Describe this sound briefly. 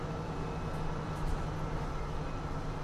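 Mercedes-Benz Citaro C2 city bus on the move: a steady low engine hum over rolling road noise, with a thin steady whine above.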